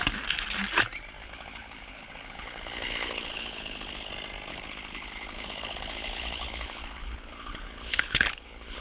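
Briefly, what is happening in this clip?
Small top-handle chainsaw revving again and again as it cuts into dead palm fronds, its pitch dipping and rising with each cut.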